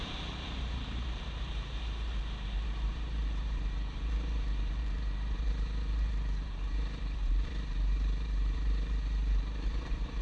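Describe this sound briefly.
Dirt bike engine running as it is ridden along a dirt trail, its note rising and falling with the throttle, under a heavy low rumble of wind on the camera's microphone.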